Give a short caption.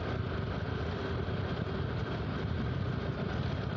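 Honda Activa scooter's small engine running while riding, with wind rush on the microphone.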